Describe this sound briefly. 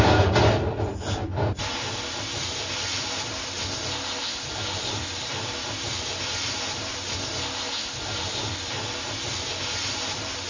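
Steel nuts clink onto a perforated metal grate.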